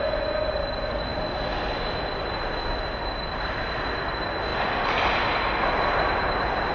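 Steady rushing ambience in a large, almost empty ice hockey arena, with a constant high whine over it. The rush swells about four and a half seconds in, with distant skating play at the far end of the rink.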